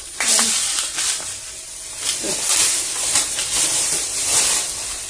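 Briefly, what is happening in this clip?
Rustling and scattered light clicks of kitchen handling as black nigella seeds are added onto a heap of flour in a wooden bowl.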